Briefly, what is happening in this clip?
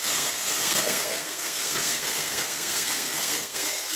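Thin plastic shopping bag crinkling and rustling without a break as gloved hands handle it, with many small irregular crackles.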